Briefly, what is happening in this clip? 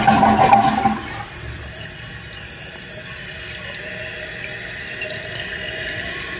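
Toilet flushing.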